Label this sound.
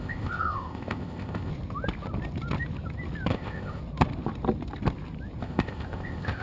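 puppy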